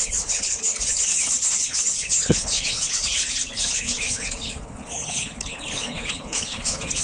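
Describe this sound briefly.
A flock of caged budgerigars chattering and chirping continuously in quick, high chirps and squawks.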